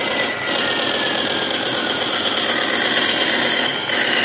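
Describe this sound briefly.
Band saw running and cutting through a pine board, a steady machine sound with the rasp of the blade in the wood.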